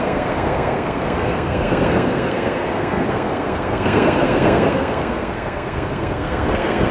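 Strong wind buffeting the microphone, a steady rushing noise mixed with surf breaking on the shore, gusting louder for a moment about four seconds in.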